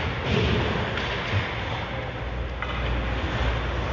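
Steady arena noise of an ice hockey game in play, with a sharp clack about three seconds in.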